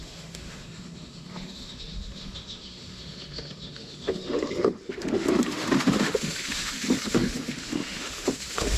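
A steady high insect buzz, then from about four and a half seconds in, water splashing and sloshing as a plastic jerrycan is pulled out of the water, followed by irregular crunching steps and sloshing while it is carried across gravel.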